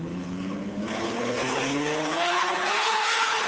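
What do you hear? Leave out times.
Ferrari 812's V12 engine accelerating away.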